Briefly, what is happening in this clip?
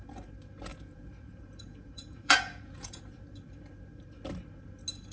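A spoon clinking against an aluminium pressure cooker as spoonfuls of marinated mushrooms are dropped in. There are a few separate short knocks.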